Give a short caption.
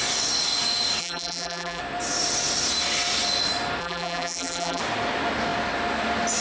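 Electric-hauled passenger train rolling past on the next track: a steady rumble of wheels on rail under a steady whine.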